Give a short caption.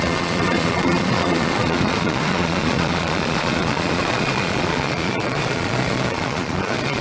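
Honda CBR600 F2 inline-four engine running at road speed with wind rush.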